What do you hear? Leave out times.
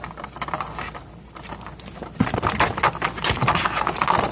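A kitten playing and scrabbling with a string toy on carpet.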